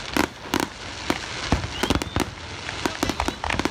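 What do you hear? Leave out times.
Fireworks display.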